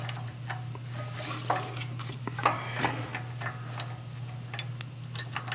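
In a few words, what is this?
push rod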